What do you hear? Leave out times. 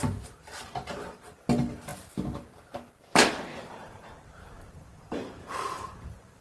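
A long wooden beam knocking and scraping as it is handled upright: a run of irregular wooden knocks and thuds.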